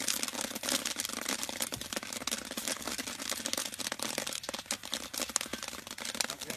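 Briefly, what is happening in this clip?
Kettle corn popping in a large cast-iron kettle: a dense, continuous crackle of kernels bursting while the corn is stirred with a wooden paddle.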